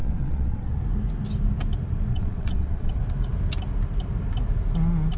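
Inside the cabin of a GMC Terrain SUV rolling slowly: a steady low engine and road rumble, with scattered faint ticks and clicks.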